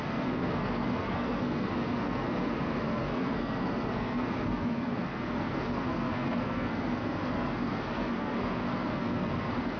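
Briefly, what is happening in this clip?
Car driving at road speed, heard from inside the cabin: steady tyre and road noise with a low hum. It is louder.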